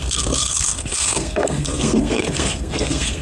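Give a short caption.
People eating with their hands: irregular chewing and mouth sounds, mixed with fingers scraping and mixing food on metal plates.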